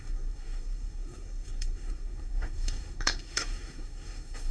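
A stiff, glue-hardened brush scraping and tapping over the seam of a resin model as powder and super glue are worked in: a few faint, short scratches and clicks over a low steady hum.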